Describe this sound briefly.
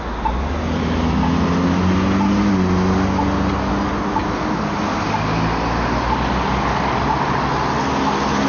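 Tram in motion: a steady running noise with a regular light ticking.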